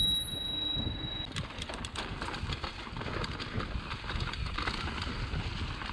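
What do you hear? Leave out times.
Mountain bike riding fast over rocky dirt singletrack: tyres on dirt and rock, with the bike's chain and frame rattling steadily.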